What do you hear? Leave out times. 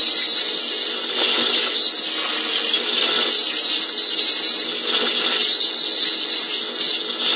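Belt sander running with a loud, hissing grind as a small round disc is held against the abrasive belt.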